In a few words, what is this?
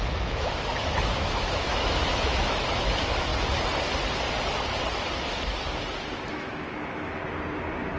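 geese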